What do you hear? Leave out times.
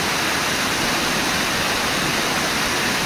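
Whitewater of the Brooks River rapids below Brooks Falls rushing steadily and evenly, with no breaks or other events.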